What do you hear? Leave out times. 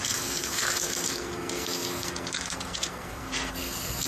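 Aerosol spray-paint can hissing in long bursts with short breaks between, as paint is sprayed onto a wall, with a few sharp clicks.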